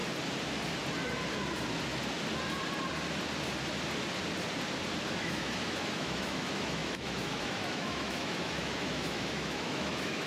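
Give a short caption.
Waterfall roaring: a loud, steady rush of falling water that does not let up.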